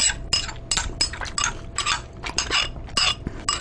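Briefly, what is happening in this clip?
A metal spoon clinking and scraping against a small ceramic bowl, many sharp ticks, with wet slurping and chewing of cold noodles and broth in between.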